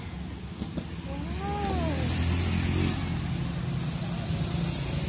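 A motor vehicle's engine running on the street, its steady rumble growing louder towards the middle as it passes. A short tone rises and falls about two seconds in, and there are two light knocks, at the start and about a second in.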